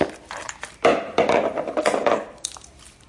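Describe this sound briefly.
Hands squeezing and kneading a big mixed batch of slime with foam beads in it, giving wet clicking and crackling pops as air pockets burst.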